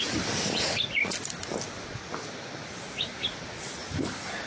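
Small birds chirping in short, scattered calls over faint rustling. A soft thump comes about four seconds in as a sleeping bag is laid down on a ground sheet.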